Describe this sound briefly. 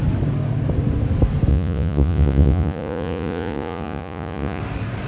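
Engines of a pack of late model race cars running at speed on the circuit.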